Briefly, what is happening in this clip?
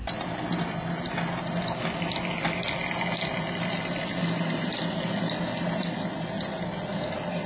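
A low hum.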